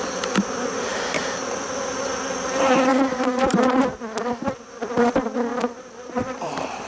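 Honeybees buzzing over an open hive: a steady hum that swells louder for a second or so about three seconds in. Sharp clicks and knocks of a metal hive tool against the wooden frames.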